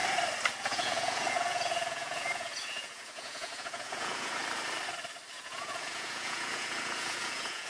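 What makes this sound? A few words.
motor scooter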